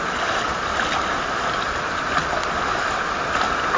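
Steady rush of river water around an inflatable raft, with paddle blades splashing into the current as the crew paddles toward rapids.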